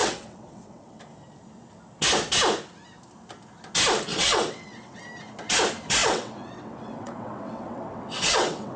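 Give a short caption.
A tool working the bolts on a Chevy Tracker's right CV shaft: about a dozen short, sharp bursts, several in quick pairs.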